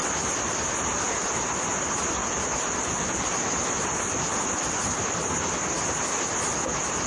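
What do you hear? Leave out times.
Insects droning steadily at one high pitch over a constant hiss.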